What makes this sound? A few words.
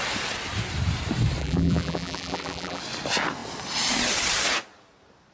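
firework rocket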